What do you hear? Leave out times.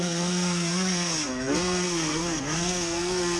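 Motocross dirt bike engine revving, the pitch rising and falling over and over as the rider works the throttle and gears.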